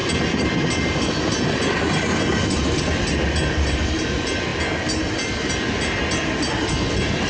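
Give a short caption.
Tank cars of a Canadian Pacific freight train rolling past. The steel wheels on the rails make a steady rumble with a rhythmic clatter over the rail joints.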